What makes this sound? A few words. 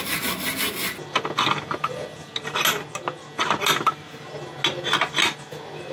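wire brush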